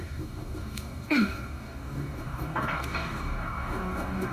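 Colored pencil hatching on paper: faint, repeated short scratching strokes of the lead. About a second in there is one short, loud sound that drops quickly in pitch.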